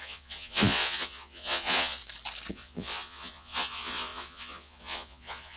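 Clear plastic bag crinkling and rustling as it is handled, on and off, with a few dull thumps about a second and a half and three seconds in.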